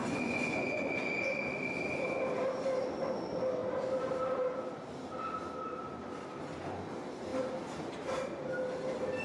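London Underground 1972 Stock deep-tube train running into the platform, with the rumble of wheels on rail. The wheels squeal in several pitches: a high squeal for about two seconds near the start, then lower squeals in the middle. The sound eases a little about halfway as the train slows alongside.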